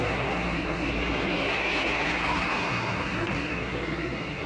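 A road vehicle passing close by: its tyre and engine noise swells to a peak about two seconds in and then fades, over a low rumble. Two light clicks come near the end.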